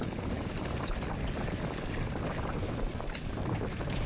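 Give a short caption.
Wind rushing over the microphone as a mountain bike rolls fast over a dirt road, with tyre noise on the loose surface and frequent small rattles and clicks from the bike.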